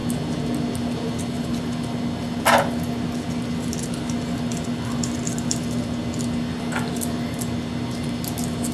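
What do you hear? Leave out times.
Small camera shoe-mount adapters being handled and slid together: light clicks, ticks and scrapes.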